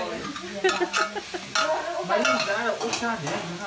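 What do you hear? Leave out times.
A long metal ladle stirring and scooping thick curry in a steel pot, knocking and scraping against the pot's sides several times, with people talking alongside.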